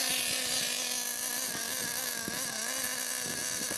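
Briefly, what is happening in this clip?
Small nitro glow-fuel engines of radio-controlled buggies running at a high, steady pitch.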